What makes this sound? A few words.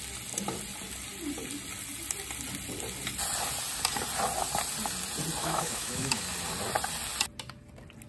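frying food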